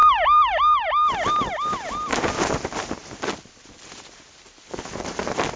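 An emergency-vehicle siren in a fast yelp, about four rising-and-falling sweeps a second, fading out about two seconds in. A few scattered sharp cracks and knocks follow.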